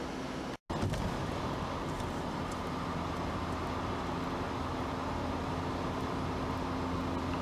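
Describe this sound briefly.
Road and engine noise heard inside a car's cabin at motorway speed: a steady rumble with a low drone, while driving through a road tunnel.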